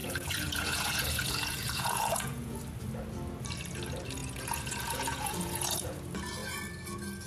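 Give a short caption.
Water poured into a stainless steel pot of sugar and agar-agar powder, in two pours with a pause between.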